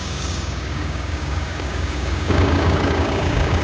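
Mitsubishi Pajero Sport's 2.4-litre diesel engine idling steadily just after being started, getting a little louder about two and a half seconds in.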